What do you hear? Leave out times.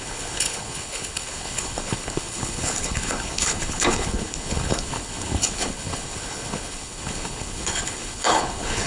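Knife cutting through toasted, griddle-pressed grilled cheese sandwiches on a board, heard as faint scattered crunches and clicks.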